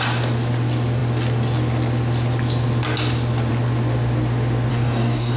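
Steady low mechanical hum in a small room, with a few light taps: one at the start, another just after, and a third about three seconds in.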